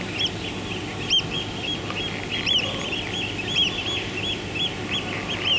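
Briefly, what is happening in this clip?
Birds calling in a rapid run of short, high chirping calls over a steady low hum.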